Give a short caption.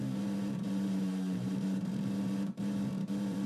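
Chua's chaotic oscillator circuit played through a speaker: a steady, low, buzzing hum with rough, noisy overtones.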